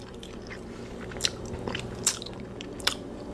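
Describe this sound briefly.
Crab and shrimp shells cracking and snapping as they are pulled apart by hand, with close-up chewing and wet mouth sounds.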